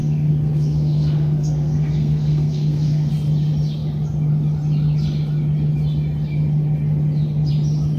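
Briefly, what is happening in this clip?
Small birds chirping and calling again and again over a steady low hum.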